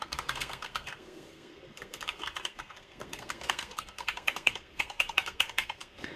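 Typing on a computer keyboard: quick runs of keystroke clicks, with a short pause about one and a half seconds in.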